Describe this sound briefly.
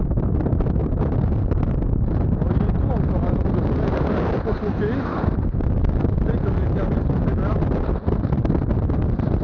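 Airflow buffeting the camera microphone of a tandem paraglider in flight: a loud, steady, fluttering rush, with a few brief dips.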